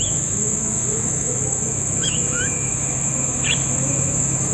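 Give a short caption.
Short rising chirps of mynas scattered throughout, over a steady high-pitched insect drone.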